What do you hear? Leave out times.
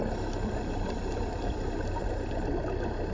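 Muffled underwater noise through a camera housing, with a scuba diver's regulator breathing.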